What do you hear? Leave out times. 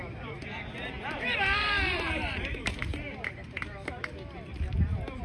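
Overlapping voices of people around a baseball field, no clear words.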